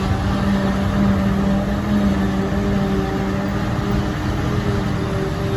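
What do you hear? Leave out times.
Claas Jaguar self-propelled forage harvester and Massey Ferguson tractor running side by side while the harvester picks up and chops grass silage: a steady engine drone with a humming tone.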